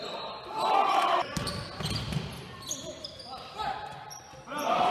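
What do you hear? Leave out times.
Basketball bouncing on a wooden gym floor during play, with players' voices calling out at intervals, echoing in a large sports hall.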